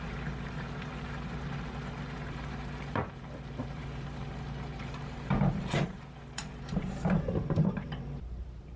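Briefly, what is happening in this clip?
Kimchi broth simmering in a frying pan, with metal tongs clicking against the pan as breaded pork cutlet slices are laid in, over a steady low hum.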